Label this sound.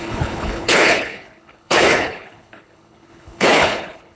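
pistol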